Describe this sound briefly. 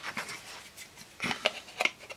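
Thin laser-cut MDF pieces being handled and slotted together on a cutting mat: light scattered clicks and taps.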